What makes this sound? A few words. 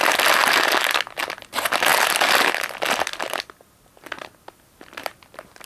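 plastic bag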